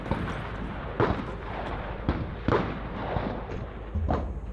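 Rifle shots fired at an uneven pace, each a sharp crack with a short echo. The two loudest come about a second in and just under three seconds in, with quieter shots between and near the end.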